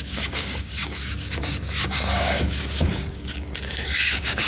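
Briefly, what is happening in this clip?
Paper towel rubbing and scrubbing over the painted door of a 1978 Chevy C10 pickup, wiping petroleum jelly and the overspray on it off the paint: a rapid, irregular run of short scuffing strokes.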